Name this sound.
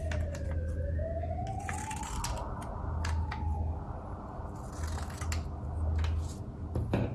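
scissors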